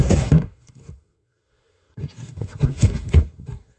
Sound effects > Objects / House appliances
An ice cream container lid opening and closing.